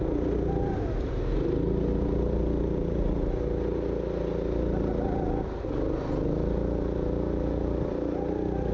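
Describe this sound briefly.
Go-kart motor heard from the driver's seat, rising in pitch as the kart accelerates, with about five short drops where the driver lifts off for corners.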